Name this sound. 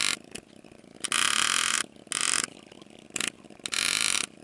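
engraving graver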